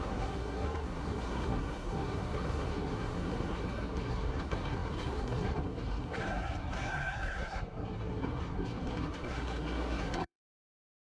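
Miniature fairground train running, with a loud steady rumble and wind noise on the microphone. Its horn toots twice, briefly, a little over six seconds in. The sound stops abruptly near the end.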